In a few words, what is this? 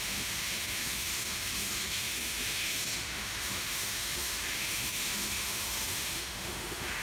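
hiss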